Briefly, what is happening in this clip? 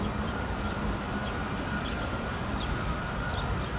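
Airbus A320neo's Pratt & Whitney PW1100G geared turbofan engines idling at a distance before takeoff: a steady thin whine over a low rumble, with short high chirps throughout.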